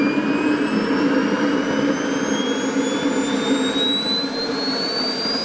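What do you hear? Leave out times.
RC jet's gas turbine whining.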